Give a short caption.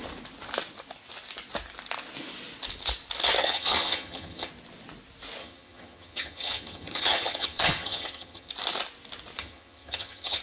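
Foil trading-card pack wrappers (2020 Panini Select Baseball) being torn open and crinkled by hand, one pack after another.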